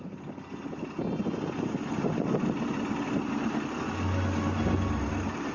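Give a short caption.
A small motorboat's engine running steadily while under way, with wind and water noise over the microphone.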